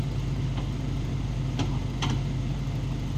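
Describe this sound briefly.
Heavy diesel engine running steadily as a SANY SY200C crawler excavator hauls itself up onto a truck's flatbed.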